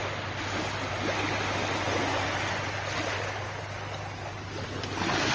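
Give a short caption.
Small, gentle waves lapping and washing up on a sandy shore in repeated soft surges.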